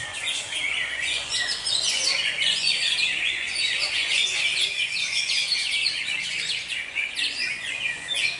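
Cucak hijau (green leafbird) singing a continuous, rapid stream of high chirps and trills.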